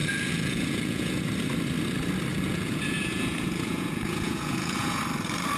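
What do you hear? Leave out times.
A pack of racing lawn tractors running on the ice.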